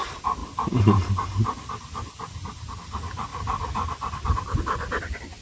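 German shepherd dog panting in rapid, even breaths, which stop a little after five seconds in. A short low sound comes about a second in.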